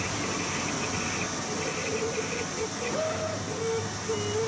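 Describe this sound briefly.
Flatbed cutting plotter running as it cuts printed overlay sheets: a steady machine hiss over a low hum.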